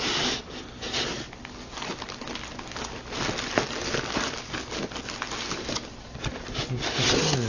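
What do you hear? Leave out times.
Cardboard and paper packaging being handled and opened by hand: irregular rustling and scraping with many sharp clicks as the flaps of a cardboard box are pulled open.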